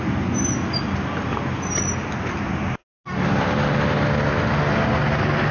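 Steady low mechanical hum of outdoor ambience, with a few faint short high chirps. The sound cuts out completely for a moment about two and a half seconds in, then returns as a louder, steadier hum with a low drone.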